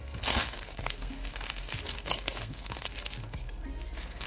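Foil trading-card booster pack wrapper crinkling and crackling as it is handled, in irregular bursts, the loudest about half a second in.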